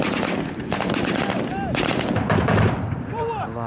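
Rapid bursts of small-arms gunfire, the loudest burst a little before three seconds in, followed by men's voices calling out near the end.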